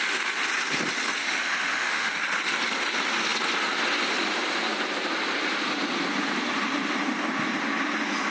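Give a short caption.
Boeing 777 freighter's GE90 jet engines during the landing rollout.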